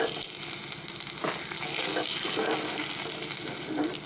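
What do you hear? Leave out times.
Egg omelette sizzling steadily in hot oil in a small iron tadka pan, while a steel ladle scrapes under it and turns it over.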